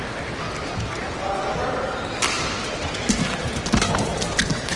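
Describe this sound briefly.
Badminton rally in an indoor arena.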